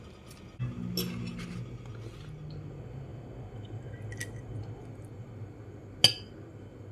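A metal fork clinking against a ceramic plate three times while breaking into a piece of fried fish. The sharpest, loudest clink comes near the end.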